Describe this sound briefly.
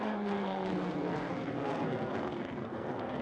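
Military jet flying past at an air show, its engine noise loud and steady.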